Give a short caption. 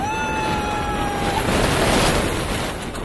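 Single-rail roller coaster train running fast: wind rushing over the microphone and the rumble of the wheels on the track.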